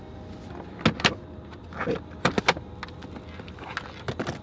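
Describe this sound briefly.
Smartphones being put into a car's glove compartment and shuffled about: a string of sharp knocks and clatters of the hard phones against one another and the plastic compartment.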